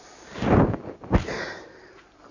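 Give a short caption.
Footsteps and the knocks of a wooden walking staff on a concrete floor.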